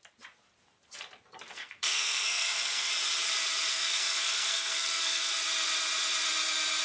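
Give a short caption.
Black & Decker Matrix 20 V cordless drill driving a 1¾-inch hole saw, cutting four holes in turn. Each run starts with a whine whose pitch drops as the saw bites in.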